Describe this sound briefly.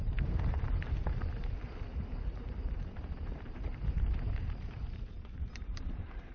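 Wind buffeting the microphone over the rattle and crunch of a mountain bike rolling over a rough, stony trail, with many small knocks from the tyres and frame.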